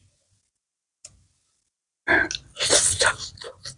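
Close-miked crunchy chewing of crispy fried fish, which starts suddenly about two seconds in after near silence and goes on as a run of irregular crackling crunches.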